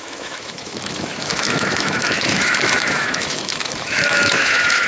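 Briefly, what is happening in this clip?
Sheep bleating.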